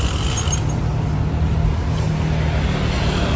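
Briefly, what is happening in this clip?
A motor vehicle's engine running steadily on the street, slowly growing louder.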